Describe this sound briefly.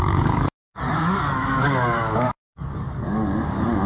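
Off-road dirt bike engines running and revving, the pitch rising and falling with the throttle.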